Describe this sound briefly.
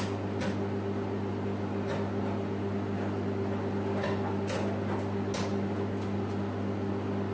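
Microwave oven running with a steady hum while a bag of microwave popcorn heats inside.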